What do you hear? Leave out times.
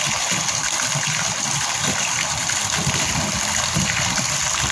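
Small garden-pond fountain jets spraying and splashing steadily into the pond water.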